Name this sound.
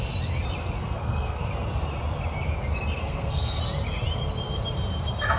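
turkey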